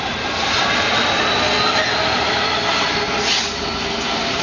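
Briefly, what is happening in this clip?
A Class 66 diesel locomotive draws closer and passes with a freight train.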